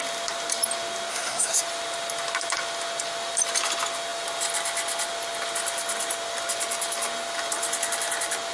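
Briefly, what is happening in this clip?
Screwdriver working the long spring-loaded screws on the aluminium CPU cover plate of an IBM z9 mainframe processor board: scattered metallic clicks, taps and scrapes.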